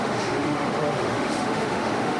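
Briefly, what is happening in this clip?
Matco NJ21200 1,200 CFM floor blower running steadily on a lower speed setting: a constant rush of air over a low, steady motor hum.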